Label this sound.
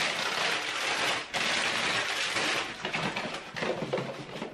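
crisp packets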